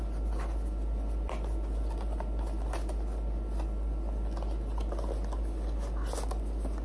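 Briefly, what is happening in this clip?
Paperboard retail box being handled and opened.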